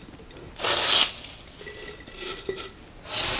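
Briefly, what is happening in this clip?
Dry, crumbly guelder-rose flowers rustling and crackling as they are scooped by hand off parchment-lined baking trays into a glass jar and pressed down, in several bouts with short pauses between.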